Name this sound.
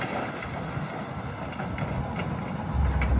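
truck engine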